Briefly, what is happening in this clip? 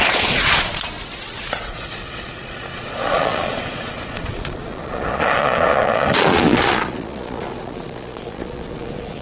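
Brazilian 'mamadeira' firecracker: the lit fuse hisses and sputters.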